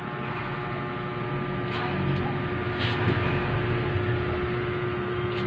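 A steady hum over background room noise, with a few faint clicks.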